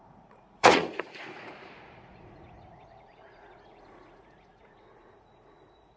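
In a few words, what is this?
rifle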